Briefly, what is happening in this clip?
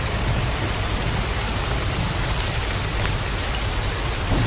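Steady heavy rain.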